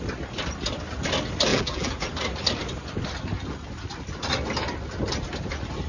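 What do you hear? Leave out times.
John Deere tractor's diesel engine running steadily as the tractor drives through the field.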